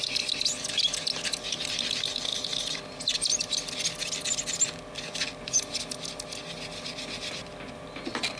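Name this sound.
sponge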